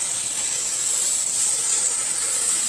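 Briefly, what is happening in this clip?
Scissors cutting through a paper sleeve pattern along a slash line: a few faint clicks and paper rustles.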